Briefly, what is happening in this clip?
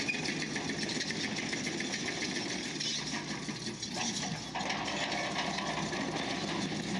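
Hydraulic excavator working: its diesel engine runs steadily under a constant clatter of scraping and knocking.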